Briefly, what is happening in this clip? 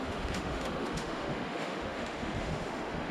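Wind buffeting the microphone, with a few short clicks and crunches from footsteps on pebbly sand.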